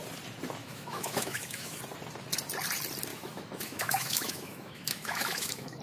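Water splashing and trickling in a shallow basin as a Muscovy duck dabbles its bill in it, in several short splashy bursts.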